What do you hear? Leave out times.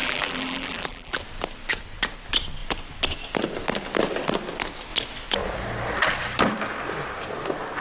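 Skateboard on 52 mm wheels rolling over smooth concrete, broken by dozens of sharp, irregular clacks as the tail pops and the board and wheels slap down on landings of flip tricks.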